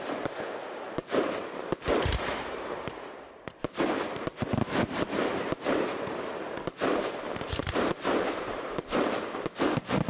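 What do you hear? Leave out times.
Fireworks display: a loud barrage of aerial firework bursts, many sharp bangs in quick succession.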